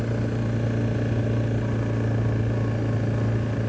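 Quad bike engine running at a steady, even speed while driving along.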